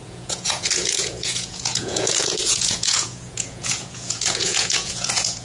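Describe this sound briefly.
Packaging being handled.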